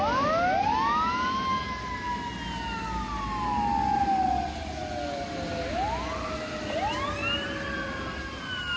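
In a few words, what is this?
fire truck siren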